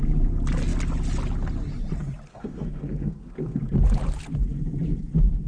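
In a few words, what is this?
boat motor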